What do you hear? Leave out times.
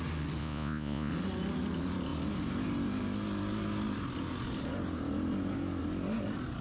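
Off-road racing dirt bike's engine, heard from on the bike, revving up and down continuously as it is ridden hard.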